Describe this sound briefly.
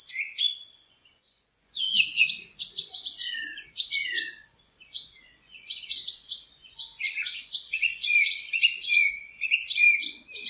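Songbirds chirping and trilling in fast, dense high-pitched phrases.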